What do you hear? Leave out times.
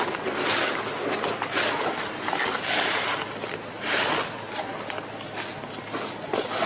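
Irregular rustling and crunching of dry leaves on dirt ground, from movement and steps through the leaf litter.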